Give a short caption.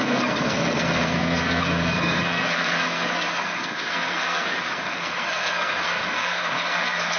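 New Holland T6070 tractor engine running as it pulls a Vicon round baler, together with the baler's mechanical working noise.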